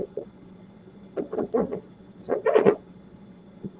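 Dry-erase marker squeaking on a whiteboard in short strokes while writing: two brief squeaks near the start, then two quick runs of strokes in the middle.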